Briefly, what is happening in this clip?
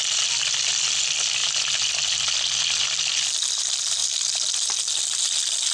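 Fish pieces frying in hot oil in a karahi.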